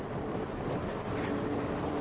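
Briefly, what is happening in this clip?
BMW E46 M3's straight-six engine under hard acceleration on a race track, heard from inside the cabin, its pitch climbing as it pulls through fourth gear toward about 7,400 rpm, with heavy wind and tyre noise.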